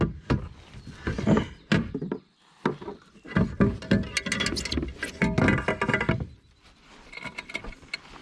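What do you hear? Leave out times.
Irregular knocking and clattering in dense clusters of sharp clicks and heavier thuds, typical of handling a landed bass and gear on board a kayak.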